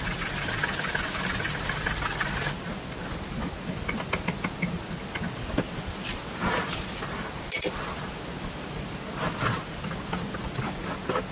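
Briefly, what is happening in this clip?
Leather wallet being rubbed with a cloth pad.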